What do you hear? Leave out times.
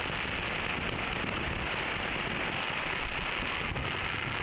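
Firework fountain (gerb) spraying a tall column of sparks: a steady, loud rushing hiss with no separate bangs.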